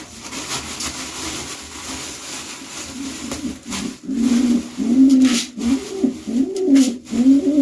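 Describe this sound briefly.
Domestic pigeon cooing.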